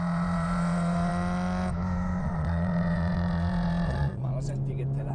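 Turbocharged 2.2-litre stroker Subaru flat-four engine of a 1999 Impreza GC8, heard from inside the cabin, pulling hard in a low gear. Its pitch jumps up at the start and keeps rising, with a short break about one and a half seconds in, then falls away as the throttle eases about four seconds in.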